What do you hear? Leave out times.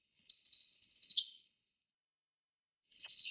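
Sea otters squeaking.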